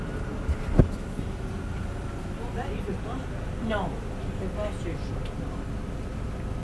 der Bernina fährt fast durch die Osteria
Poschiavo, Switzerland, 19 July 2011, 15:25